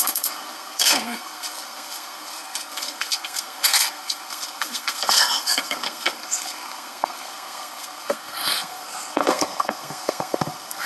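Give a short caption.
Pots, pans, lids and metal utensils clinking and knocking during cooking, in scattered single hits.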